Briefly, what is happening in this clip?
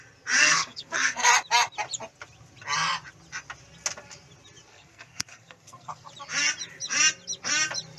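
Newly hatched chicken chicks and Muscovy ducklings peeping, many short high calls overlapping in quick runs, with a low steady hum underneath.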